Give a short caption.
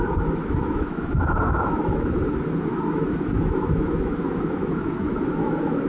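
Steady low background rumble.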